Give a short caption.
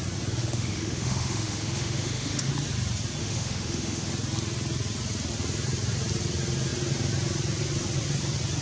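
A steady low engine rumble, running evenly throughout.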